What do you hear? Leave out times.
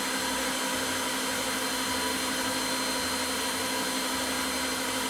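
Electric stand mixer running steadily, beating cake batter as flour is added.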